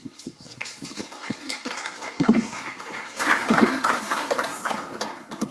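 Audience applause, made of many scattered claps, which thickens in the middle and then thins out, with a couple of low thumps among it.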